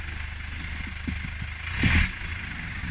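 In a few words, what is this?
car engine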